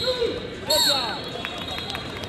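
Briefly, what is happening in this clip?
Shouting voices of coaches and spectators in a large wrestling hall, with two short high whistle-like blasts.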